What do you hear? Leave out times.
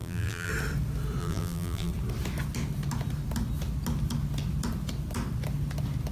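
Irregular light clicks and taps of trading cards being handled and laid on a table, over a steady low hum.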